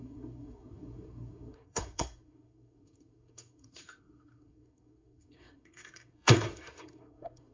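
Sharp knocks on a ceramic mixing bowl: two quick taps about two seconds in, a few light clicks, then one loud crack with a brief ring about six and a half seconds in as an egg is cracked on the bowl's rim.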